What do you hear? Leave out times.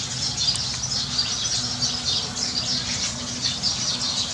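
A dense chorus of Eurasian tree sparrows chirping, many short high chirps overlapping without pause, as the flock gathers to roost.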